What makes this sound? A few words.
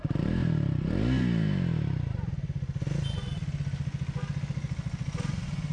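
motorcycle engine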